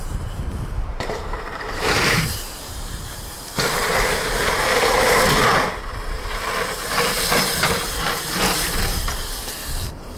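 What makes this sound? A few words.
bicycle tyres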